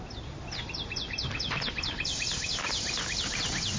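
A bird calling: a fast, even run of short downward-sliding chirps, about five a second.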